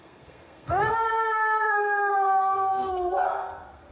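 A performer's voice holding one long, loud note, swooping up into it about a second in and holding it for over two seconds, then breaking off into a short breathy rush.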